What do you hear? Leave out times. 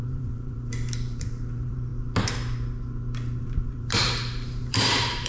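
Hand tools working a large steel snap ring into its groove on a Case XT drive motor shaft clamped in a vise: irregular metallic taps, clicks and knocks, with a few longer scrapes, over a steady low hum.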